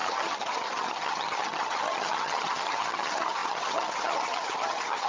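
A dense, steady din of a street crowd mixed with the hooves of many Camargue horses on the road as the mounted group and runners move along.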